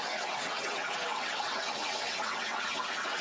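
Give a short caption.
Plasma torch on a Langmuir Systems Crossfire CNC table cutting 16-gauge steel: a loud, steady rushing hiss of the arc and cutting air.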